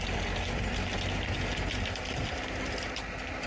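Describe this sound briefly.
Farm tractor's diesel engine running a rotary tiller that churns the soil.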